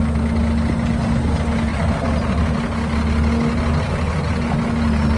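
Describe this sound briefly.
Heavy equipment engine running steadily at an even pitch.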